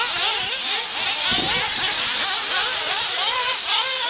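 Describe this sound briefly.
Several 1/8-scale nitro RC off-road buggies racing, their small glow engines revving up and dropping back constantly through the corners and jumps, with several engine notes overlapping.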